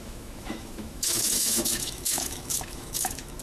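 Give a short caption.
Kitchen tap water running into a stainless steel sink basin in several separate bursts, splashing over napa cabbage being rinsed. Early on the pitch of the running water rises as the basin fills.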